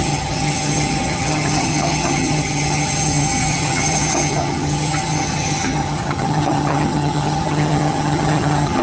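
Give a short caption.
Concrete batching plant machinery running: the steady rumble and rattle of the aggregate conveyor belt and the 0.5 m³ pan mixer, with steady whines and scattered knocks.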